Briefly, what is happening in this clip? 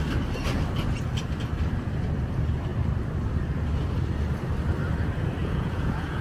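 Street traffic ambience.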